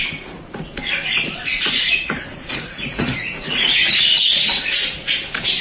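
Budgerigars chirping and chattering, with a fork clicking and scraping against a plastic tub as a peeled egg is chopped up in it.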